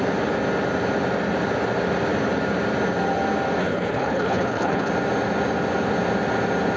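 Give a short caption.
Ship's engine-room machinery running: a loud, steady drone with several constant hum tones layered in it.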